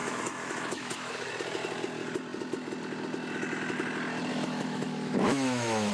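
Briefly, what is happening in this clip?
Yamaha YZ250 two-stroke single-cylinder dirt bike engine in several cuts.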